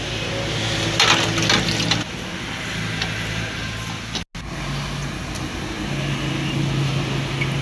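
A steady low mechanical hum, with a few light metallic clicks about a second in as small diesel injector parts are handled. The sound drops out for an instant a little after halfway.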